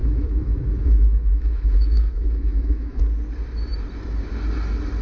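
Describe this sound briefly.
Wind buffeting the microphone and tyre rumble from a bicycle riding along an asphalt cycle path, a steady low rumble.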